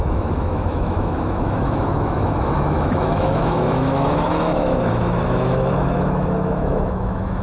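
A car passing by on the road, its engine and tyre sound rising to a peak about four and a half seconds in with a falling pitch as it goes past, then fading. Steady low wind rumble on the microphone underneath.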